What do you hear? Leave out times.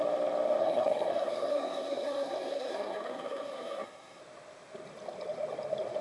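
Underwater sound through a camera housing: scuba regulator breathing and bubbles, rising and falling in patches over a steady low hum.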